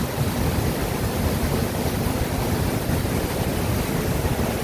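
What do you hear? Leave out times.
Mountain stream rushing over a rocky cascade and small waterfall.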